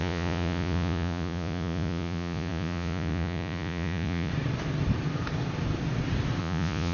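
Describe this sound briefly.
Steady low rumble of road traffic.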